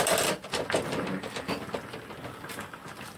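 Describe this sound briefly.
A pot of clam sujebi boiling, with a rapid crackle of small ticks like rain: the clams at the bottom of the pot popping as it boils.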